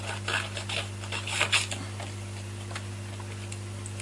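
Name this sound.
scissors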